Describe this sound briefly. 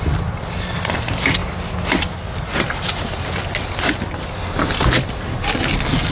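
Knife cutting a fillet off an alligator gar's backbone, with irregular sharp clicks and light scrapes as the blade works along the bones and the fish is shifted on a wooden table.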